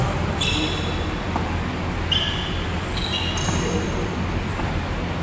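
Basketball sneakers squeaking on a hardwood court, several short high-pitched squeaks, with a basketball being dribbled.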